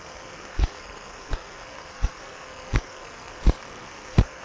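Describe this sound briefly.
Radio emission of a slowly spinning pulsar converted to sound.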